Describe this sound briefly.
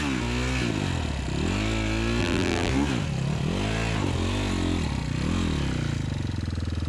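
Off-road dirt bike engine heard up close from the bike itself, revving up and down over and over as the rider works the throttle through a twisty trail.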